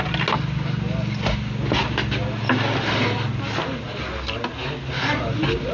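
Sharp plastic clicks and rubbing as hands handle a car's under-dash fuse box: two loud clicks just after the start, then several lighter taps over the next few seconds.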